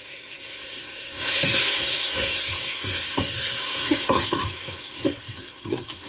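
Wooden spatula stirring a tomato sauce mixture in a hot non-stick pot, with repeated scrapes and taps against the pan over the sizzle of the sauce cooking. The sizzle swells about one and a half seconds in, then slowly fades as the stirring goes on.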